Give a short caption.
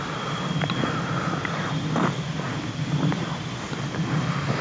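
Footsteps crunching through dry leaf litter under a faint steady high tone.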